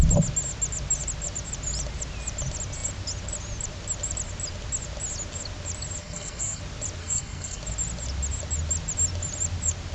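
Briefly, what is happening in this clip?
Great tit nestlings giving faint, rapid, very high-pitched begging cheeps in a nest box as an adult feeds them.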